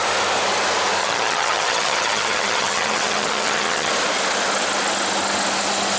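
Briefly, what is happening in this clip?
Yanmar AE447 crawler combine harvester working through a standing grain crop: its engine and cutting and threshing machinery run loud and steady, without a break.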